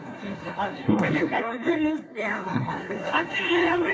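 Speech only: stage performers talking loudly, several voices at once.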